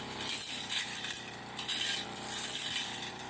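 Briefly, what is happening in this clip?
Backpack brush cutter engine running at working speed, its pitch wavering up and down under load as the metal blade cuts through woody saplings and weeds, with frequent sharp swishes and clatters of the blade striking stems.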